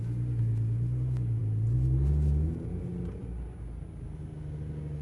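Nissan GT-R R35's twin-turbo V6 running at low revs as the car creeps forward at walking pace. The engine note rises briefly about two seconds in, then eases back and quietens, with a single sharp click near the end.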